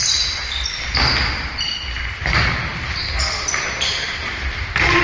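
Indoor football in a sports hall: a few thuds of the ball being kicked and bouncing on the court floor, short high squeaks of sports shoes, and occasional shouts from players, all echoing in the hall.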